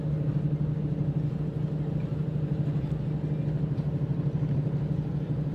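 An engine running steadily: a deep, even hum that does not rise or fall.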